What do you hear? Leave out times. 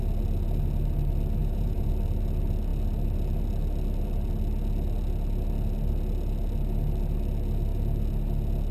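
Loud, steady engine rumble of a Mk1 Ford Escort with a swapped-in Ford Zetec four-cylinder, heard from inside the cabin, with its energy concentrated low.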